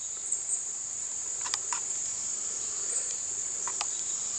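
Steady, unbroken high-pitched chorus of insects, likely crickets, droning on one pitch, with a few faint clicks.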